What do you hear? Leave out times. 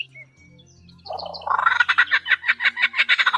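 Bird calls.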